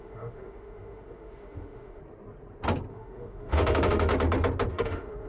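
A Pilatus Railway rack railcar running with a steady low hum. About two and a half seconds in there is a single sharp knock, then a loud rapid clattering for about a second and a half as the running gear crosses the track and rack joints.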